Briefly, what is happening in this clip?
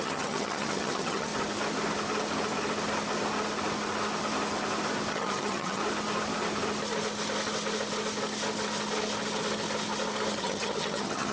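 MLNJ20/15 combined rice mill running steadily while paddy is fed and milled: a constant mechanical hum under a dense rushing noise.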